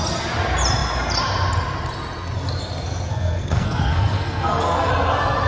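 Ball game on an indoor court: a ball thumping and short high shoe squeaks, echoing in a large hall over the players' voices.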